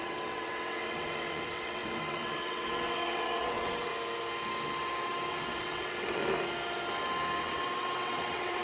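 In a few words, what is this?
hand mixer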